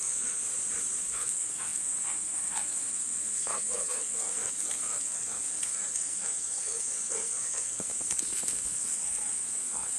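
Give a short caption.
Cicadas droning steadily at a high pitch.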